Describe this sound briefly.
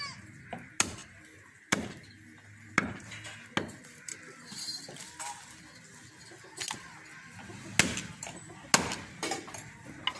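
Cleaver chopping goat meat and bone on a wooden log block: about half a dozen sharp chops at uneven intervals.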